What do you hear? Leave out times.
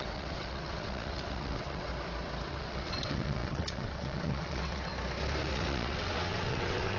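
Heavy diesel engines of a semi truck and a wheel loader running.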